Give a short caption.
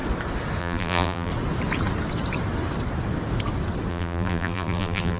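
Wind rumbling on the microphone over the wash of surf on a rock shelf.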